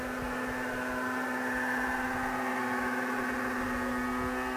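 Nitro engine of a Raptor 30 RC helicopter with a 50-size conversion, running loud at a steady pitch, its speed held even by a newly fitted governor.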